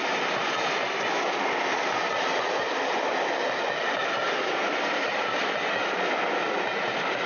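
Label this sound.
steam train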